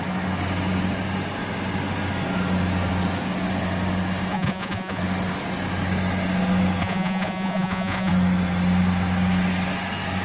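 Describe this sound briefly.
Kubota DC-70 rice combine harvester's diesel engine running steadily as the machine crawls on its tracks through deep mud. Its low hum pulses in a regular beat, under a dense mechanical clatter from the machine.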